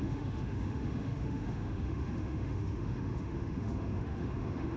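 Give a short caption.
Steady cabin rumble of engine and airflow heard from a window seat over the wing of a Boeing 737 MAX 8 on final approach, its CFM LEAP-1B engine at approach power.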